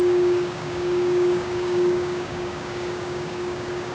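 Hand-held metal singing bowl sung by rubbing a wooden stick around its rim: one steady tone that swells and dips in loudness, growing fainter in the second half.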